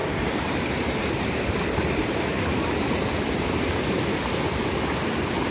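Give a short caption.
Fast mountain river rushing over boulders and through rapids: a steady, unbroken wash of water.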